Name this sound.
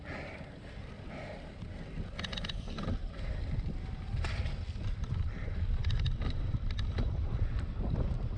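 wind noise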